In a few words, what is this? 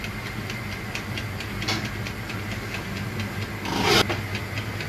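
ticking clock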